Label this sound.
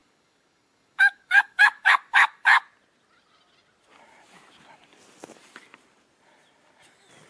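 wild turkey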